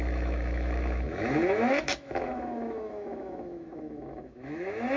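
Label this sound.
car engine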